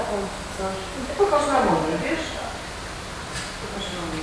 Różana, Sokołowsko, Poland - Wind in Trees
Vítr ve větvích, koník, lidé ve vile Rožana